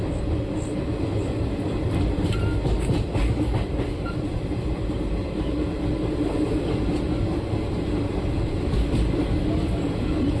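Garib Rath Special Express train running on the rails as it slowly gathers speed, heard from the open coach doorway. Wheels rumble and clatter over the track continuously, with a steady low hum underneath.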